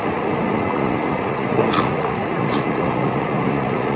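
Chewing on a crisp fried corn tostada, with a sharp crunch about two seconds in and a fainter one just after, over a steady background hum.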